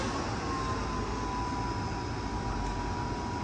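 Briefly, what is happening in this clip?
Steady whirring hiss of bench test equipment.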